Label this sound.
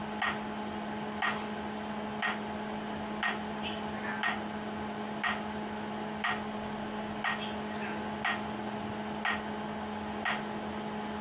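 pedestrian signal ticker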